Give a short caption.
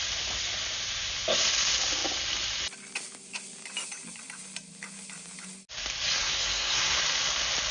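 Food sizzling in hot oil in a wok as garlic, tomato and long beans are stir-fried, with a spatula clicking and scraping against the pan.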